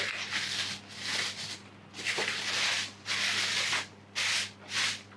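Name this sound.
plastic bag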